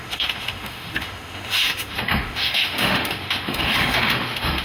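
One-piece wooden tilt-up garage door being lifted by hand with no springs on it: its hinge and arm hardware knocks, clicks and scrapes irregularly, with a sharp click about half a second in.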